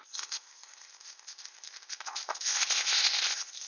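Plastic packaging of a self-heating rice meal crinkling and rustling as it is handled, sparse crackles at first, turning dense and louder in the second half.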